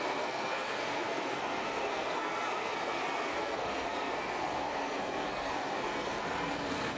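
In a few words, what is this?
steam train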